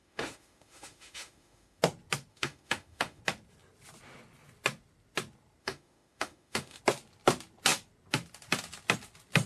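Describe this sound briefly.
Sped-up workshop sounds of a cordless drill backing screws out of a wooden mold, heard as a fast, even run of clicks.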